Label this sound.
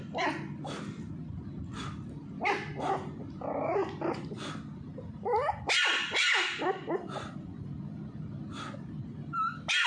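puppy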